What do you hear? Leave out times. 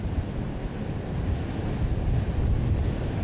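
Rough sea, waves surging and breaking, with wind blowing across the microphone.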